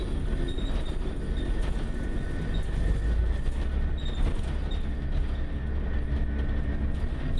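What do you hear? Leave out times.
Interior of a 2009 Orion VII NG transit bus on the move: a dense rumble of road and drivetrain noise with a steady high whine.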